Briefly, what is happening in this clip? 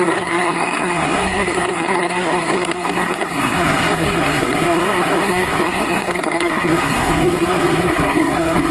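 Kawasaki ZX-10R inline-four engine running at high revs in sixth gear at around 250 km/h, with wind rushing past.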